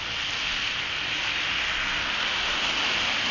Sound effects > Vehicles
Car00063888CarMultiplePassing
drive, field-recording, rainy